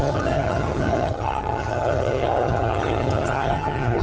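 Shouting voices from around the wrestling mat during a bout, with two sharp slaps or thuds, about a second in and near the end, as the wrestlers grapple and go down to the mat.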